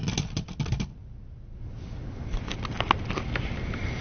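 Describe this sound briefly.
Two Beyblade Burst tops spinning in a plastic stadium, clacking against each other in many sharp, irregular clicks.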